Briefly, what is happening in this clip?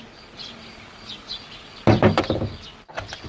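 A few single knocks.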